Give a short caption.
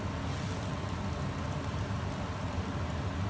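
Cola-and-soy braising liquid boiling hard around pork ribs in a wok, a steady bubbling hiss over a low steady rumble.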